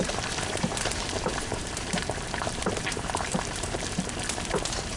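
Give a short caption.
A stove's cooking fire crackling.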